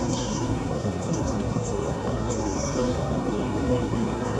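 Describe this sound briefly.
Background birdsong.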